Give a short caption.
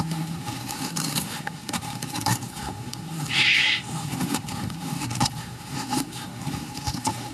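Scandi-grind O1 tool-steel bushcraft knife shaving curls down a dry stick to make a feather stick: a run of short scraping strokes of the blade along the wood.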